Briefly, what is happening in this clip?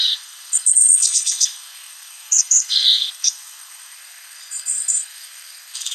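Willow tit calls: short bouts of repeated notes, mixing harsh nasal notes with thin high notes, separated by brief pauses.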